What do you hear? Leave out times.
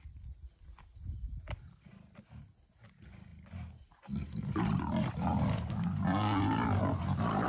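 Lions growling as they fight over a steenbok kill.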